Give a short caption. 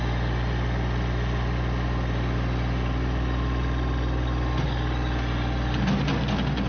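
A small engine running steadily, a low unbroken hum.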